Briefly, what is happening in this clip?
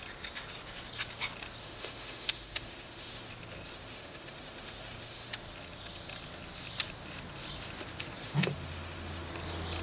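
A bird chirping.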